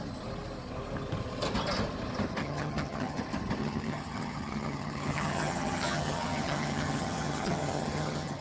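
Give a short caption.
Side-loader garbage truck working a kerbside pickup: the diesel engine rises and falls in pitch as the hydraulic arm reaches out, lifts and empties a wheelie bin, with several short, sharp air-brake hisses.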